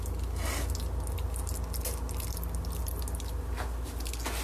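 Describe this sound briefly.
A spoon stirring thick broccoli macaroni and cheese in a pan: soft squishing with occasional short scrapes, over a steady low hum.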